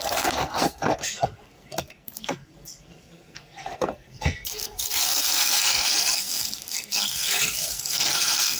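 Hands handling a moulded plastic tray and cardboard box, with scattered clicks and rustles. About four and a half seconds in, a clear plastic bag crinkles continuously as it is gripped and pulled from the box.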